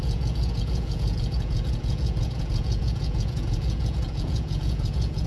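GAZ-53 truck's V8 petrol engine idling steadily with the power take-off engaged, driving the hydraulic pump that starts raising the tipper body.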